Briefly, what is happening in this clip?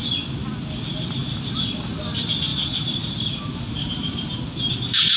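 Steady high-pitched insect chorus.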